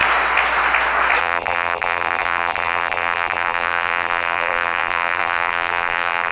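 Congregation applauding, with a steady beat of about two or three claps a second running through it, fading slowly toward the end.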